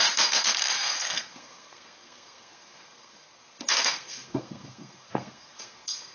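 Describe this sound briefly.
A marble clattering on a hard floor in several bursts: a few quick clicks, a longer rattle as it rolls, more scattered clicks.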